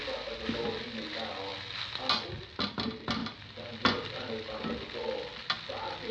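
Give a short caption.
Fried rice sizzling in a nonstick frying pan as it is stirred and turned with a plastic spatula.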